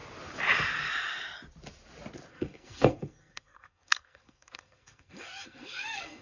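A bag zipper pulled open for about a second, followed by a few knocks and thumps as gear is handled, the loudest about three seconds in. A brief voice-like sound comes near the end.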